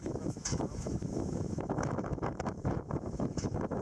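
Wind buffeting the microphone in a heavy, gusting low rumble on the open deck of a sailing ship, with a few short sharp knocks or rustles in the second half.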